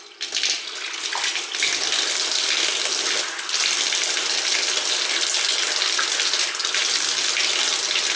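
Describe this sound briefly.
Water from a handheld shower running in a bathtub as a kitten is washed, a steady hiss of spray.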